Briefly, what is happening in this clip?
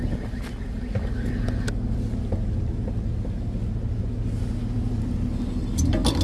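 Fishing boat's engine running with a steady low hum.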